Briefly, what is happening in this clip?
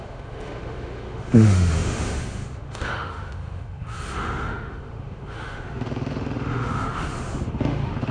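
Adventure and dual-sport motorcycles riding past on a dusty dirt trail.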